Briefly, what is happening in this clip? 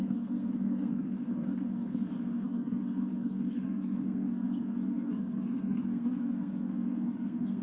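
Steady low hum of a small electric fan running, an even drone with no change.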